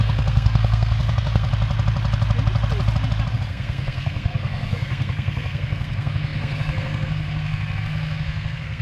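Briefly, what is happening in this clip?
Vintage tractor engines running steadily under load while pulling ploughs.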